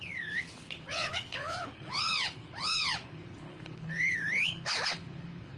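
Indian ringneck parakeets giving a series of whistled calls, each note rising and falling in pitch, with a short harsh screech about five seconds in.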